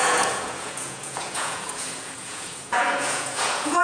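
Stainless steel mixing bowl set down on a stone countertop, a sharp clank with a metallic ring that fades over about a second. Near the end, a spoon scraping and stirring a potato and cabbage mixture in a plastic bowl.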